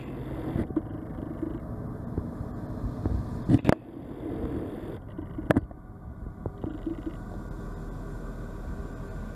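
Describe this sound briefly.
An engine running at a steady idle with a low rumble.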